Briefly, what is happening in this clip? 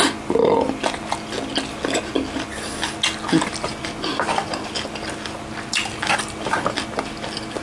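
Close-miked chewing and crunching of crisp raw food, with sharp bites and wet mouth sounds at irregular intervals over a faint steady hum.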